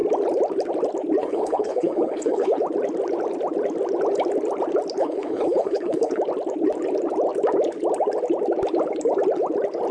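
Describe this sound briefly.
Continuous bubbling water: a dense, steady fizz of many small bubbles that never lets up.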